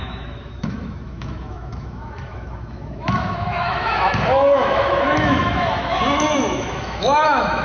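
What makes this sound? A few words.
basketball game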